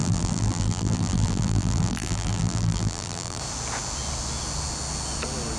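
Steady high buzzing of insects, with a faint short chirp repeating a little under once a second. A low rumble of wind on the microphone drops away about halfway through, and there is one sharp click about two seconds in.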